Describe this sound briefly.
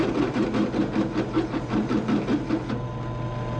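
Bilt Hard 10-inch benchtop drill press, 3/4 hp motor turning slowly at 350 RPM, running while its bit cuts through a stainless steel exhaust bung.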